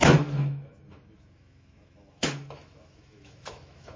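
A scoped rifle fired once, a loud shot with a ringing tail. A second, quieter bang follows about two seconds later, and a few light clicks near the end as the rifle's bolt is worked.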